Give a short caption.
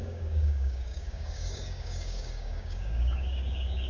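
Car engine running.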